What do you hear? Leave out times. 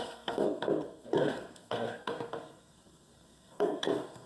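Small wire cutters biting again and again into the coated braided-steel cable of a Kryptonite cable bike lock.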